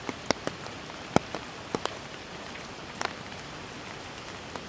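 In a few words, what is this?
river and rain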